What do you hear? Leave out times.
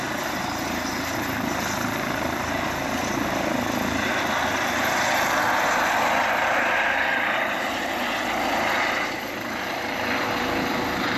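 Air ambulance helicopter running on the ground with its rotor turning, a steady rotor and turbine noise over a thin high whine that slowly rises in pitch.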